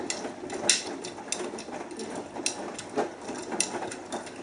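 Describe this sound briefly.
Beko WMB81445L front-loading washing machine drum turning during the wash stage of a cotton 40°C cycle, with the wet load tumbling and sloshing.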